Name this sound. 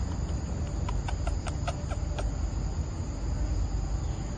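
rooster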